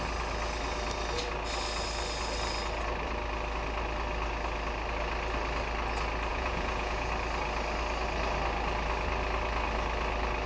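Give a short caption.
Sheffield Supertram Siemens-Duewag tram standing at a stop, its equipment running with a steady low drone that grows louder over the first two-thirds.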